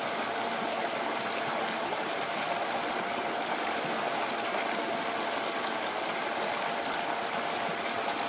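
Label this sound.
water pump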